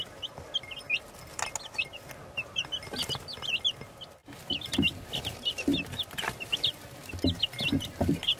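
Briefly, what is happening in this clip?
A brood of week-old chicks peeping constantly, many short high peeps overlapping.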